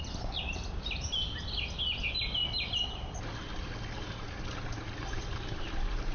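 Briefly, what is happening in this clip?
Songbirds singing and calling in spring woodland and hedgerows.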